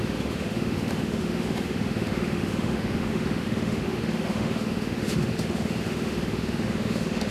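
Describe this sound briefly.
A steady low drone of a running motor, with a few faint clicks.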